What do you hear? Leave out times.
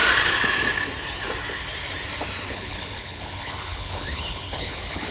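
Electric RC rally cars racing on dirt.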